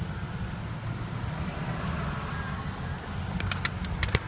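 Low, steady rumble of vehicle engines heard from inside a car, with a few sharp clicks near the end.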